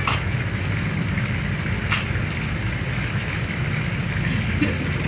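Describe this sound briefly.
Steady hiss over a low hum of background noise.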